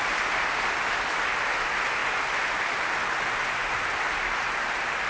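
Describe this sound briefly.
Concert audience applauding.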